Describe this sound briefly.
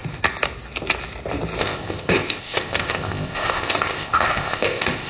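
Reformed gym chalk crushed and crumbled in the hands: a run of crisp, irregular crunches and crackles as the pieces break down into powder.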